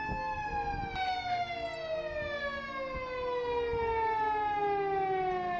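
Siren of a JR West emergency road vehicle wailing: one long tone held steady for about a second, then falling slowly in pitch through the rest of the sound.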